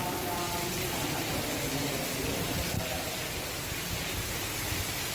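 Torrential rain pouring steadily, a dense even hiss of downpour on the road and trees, with one sharp tap about two and a half seconds in.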